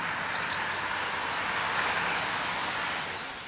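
A bunch of road racing bicycles passing at speed: a rushing whir of tyres on asphalt and spinning freewheels that swells for about two seconds, then fades away near the end.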